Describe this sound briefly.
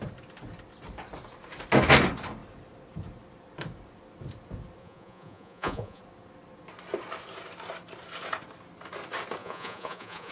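A door being opened and shut.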